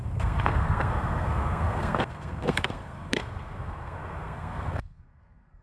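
Several sharp pops of softball pitches smacking into a catcher's mitt, over heavy wind rumble on the microphone. Near the end the wind cuts away suddenly to a much quieter background.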